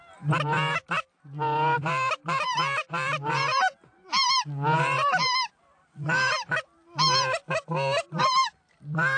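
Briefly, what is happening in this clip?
Geese honking and clucking, loud and close, in quick runs of sharply bending notes broken by short pauses.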